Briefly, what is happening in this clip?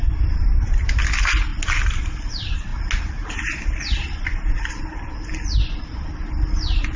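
Small birds chirping repeatedly with short, quick falling calls, over the rustle and scrape of hands scooping potting soil into a plastic flower pot and pressing it down, with a few louder knocks against the pot.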